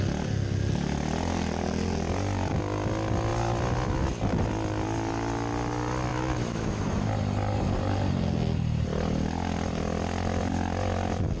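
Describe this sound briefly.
Onboard sound of a scrambles motorcycle at race pace: its engine revs climb and drop over and over as the rider works the throttle round the track.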